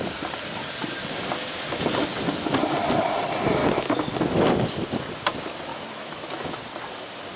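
Outdoor traffic noise with wind on the microphone; a vehicle's sound swells about two and a half to four and a half seconds in, then fades.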